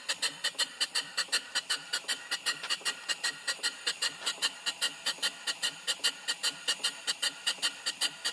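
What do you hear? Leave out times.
Home-built single-cylinder live-steam mill engine running under steam with a steady mechanical clatter.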